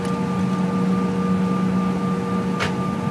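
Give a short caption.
Steady cabin hum of a CRJ1000 on the ground, its two GE CF34 turbofans running at low power with a constant whine over a broad rush of air, heard through the fuselage. A few faint ticks.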